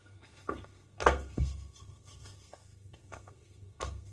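Wooden rolling pin rolling out a disc of refined-flour dough on a wooden board: a soft rubbing, broken by a few sharp knocks of the pin against the board, the loudest a little over a second in.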